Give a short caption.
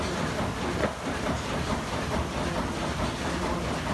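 An old steamboat's engine room machinery running, a dense steady mechanical clatter over a heavy low rumble.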